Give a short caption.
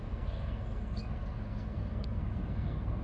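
Low, steady rumble of a diesel locomotive at a distance.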